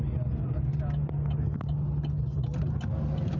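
Steady low engine drone and road noise heard from inside a moving car's cabin.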